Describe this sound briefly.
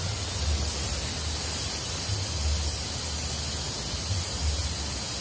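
Steady high hiss of outdoor ambience.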